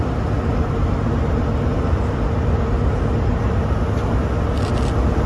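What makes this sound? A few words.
diesel locomotive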